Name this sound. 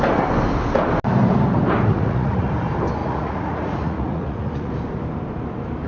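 traffic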